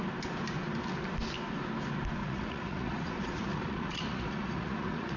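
Scattered light metallic clicks and ticks from a piston ring expander spreading a compression ring onto an engine piston, over a steady workshop hum, with two soft low thumps about one and a half and two and a half seconds in.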